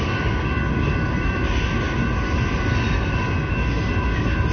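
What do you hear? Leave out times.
Loaded covered hopper cars of a grain train rolling through a grade crossing: a steady rumble of wheels on rail with scattered clicks and squeals. Over it the crossing's warning bells ring as steady high tones.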